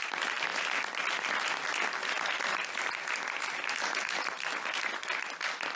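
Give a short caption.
Audience applauding.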